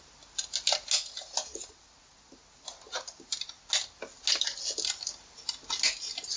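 Scattered sharp plastic clicks and taps from handling a plastic RJ45 cable tester as Ethernet cable plugs are pushed into its sockets.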